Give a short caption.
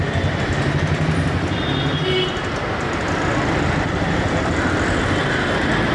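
Street traffic noise: a steady rumble of passing motor vehicles.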